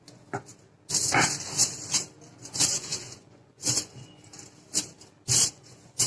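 Rolling pin working dough on a sheet of aluminium foil, the foil crinkling and rustling in short irregular bursts, loudest about a second in.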